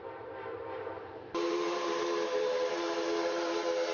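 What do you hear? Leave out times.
Diesel locomotive air horns sounding chords of several tones at grade crossings, in spliced clips. A long horn blast opens, and a crossing bell dings steadily with short horn blasts.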